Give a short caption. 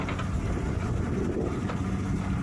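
Motorboat engine idling with a steady low hum.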